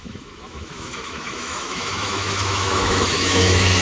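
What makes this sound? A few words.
go-kart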